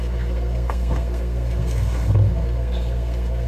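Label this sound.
hum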